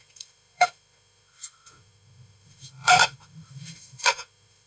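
Three short sharp clicks of a spatula knocking against the plate and frying pan as raw beef pieces are pushed into hot water. The loudest comes about three seconds in, with long quiet gaps between them.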